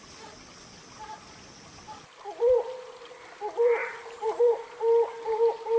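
Hornbill calling: after a couple of seconds of faint hiss, loud repeated calls begin about two and a half seconds in and quicken into a fast, even run of calls near the end.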